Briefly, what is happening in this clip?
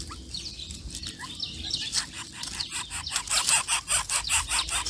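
Birds chirping and calling in short, high notes.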